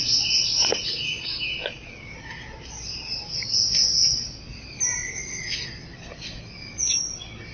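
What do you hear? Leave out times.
Chalk writing on a blackboard.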